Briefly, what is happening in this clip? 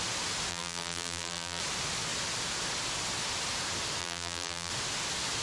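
Waterfall rushing: a steady, loud hiss of falling water that does not change.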